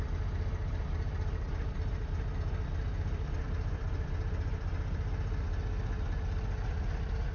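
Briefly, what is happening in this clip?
Massey Ferguson 254S tractor's diesel engine running steadily, heard from inside the cab.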